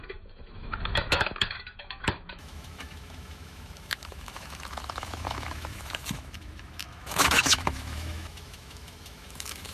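Car tyre rolling slowly over objects on asphalt, crushing them, over the low rumble of the car. A loud thump at the start is followed by sharp cracks about one and a half seconds in as hard plastic gives way, and there is a loud crunching squash about seven and a half seconds in and a smaller one near the end.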